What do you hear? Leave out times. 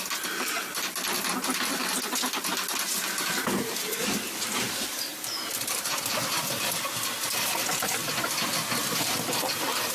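A ferret scrabbling and rustling about its nest: a faint, rapid patter of small clicks and scratches.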